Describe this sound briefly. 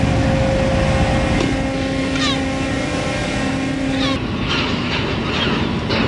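Tugboat diesel engines running with a steady drone.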